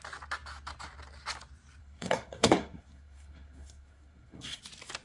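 Scissors snipping through paper in a quick run of cuts, with two louder snips a little past halfway, trimming the excess paper away from a traced design.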